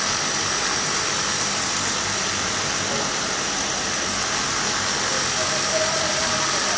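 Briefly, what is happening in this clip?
Carpet overlock machine running steadily, its Emery sewing head stitching yarn over the carpet edge: a constant mechanical whir with a strong high hiss that holds at one level.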